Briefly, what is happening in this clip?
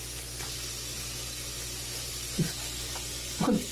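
Steady background hiss with a low mains hum.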